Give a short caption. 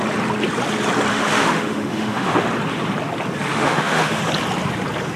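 Steady outdoor noise of wind on the microphone, with the low hum of a pickup truck's engine running as it slowly backs an empty boat trailer.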